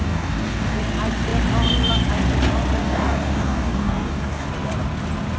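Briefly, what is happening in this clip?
Road traffic: bus and motorcycle engines running steadily.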